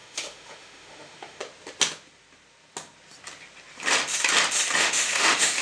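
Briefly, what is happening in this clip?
A few sharp knocks and clicks as pieces go into a pull-cord manual food chopper and its plastic lid is fitted.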